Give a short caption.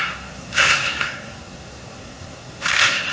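Kitchen knife chopping green onions on a wooden cutting board: about eight sharp chops at an uneven pace, mostly in pairs.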